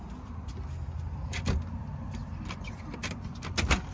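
Clicks and knocks from a front door's lever handle and latch as the door is opened, a single click about one and a half seconds in and a louder cluster near the end, over a low steady rumble.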